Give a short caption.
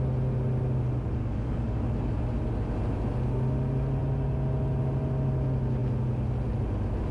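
Aquila A210 light aircraft's Rotax 912 four-cylinder engine and propeller running steadily.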